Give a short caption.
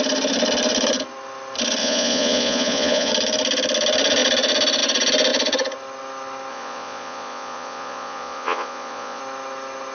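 Nova wood lathe running with a steady motor hum while a bedan bores out the centre hole of a spinning wooden block, the wood shaving away with a loud scraping hiss.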